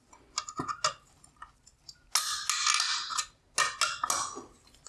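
A flathead screwdriver prying at the plastic retaining clips of a headlight projector's black plastic bezel: scattered sharp clicks, a scratchy scraping stretch about two seconds in, then a few more clicks as the clips are worked free.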